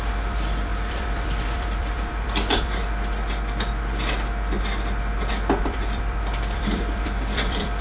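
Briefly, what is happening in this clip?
Scattered light clicks and taps of metal parts and tools as the aluminium frame of a 3D printer is screwed together.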